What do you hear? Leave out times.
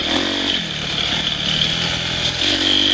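Dirt bike engine running on the move, its pitch rising and falling as the throttle opens and closes.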